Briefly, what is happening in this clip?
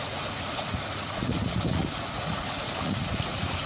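Pumped well water gushing at full flow from a four-inch outlet pipe into a ditch, with a bottle held in the stream to fill.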